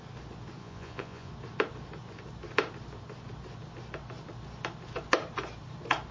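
Hand screwdriver driving a waxed brass screw down into a pallet-wood board, giving about ten irregular sharp clicks and creaks, closer together in the second half.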